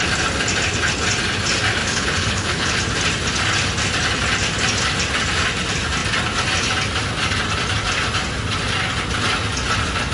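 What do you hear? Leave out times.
Hail pelting down in a thunderstorm: a loud, steady, clamorous rattle of countless small hailstones striking the balcony floor and railing.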